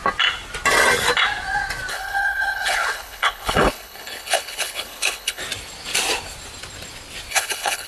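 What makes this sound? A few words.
animal calls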